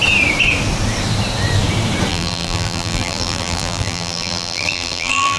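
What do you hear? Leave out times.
Small birds chirping and singing throughout.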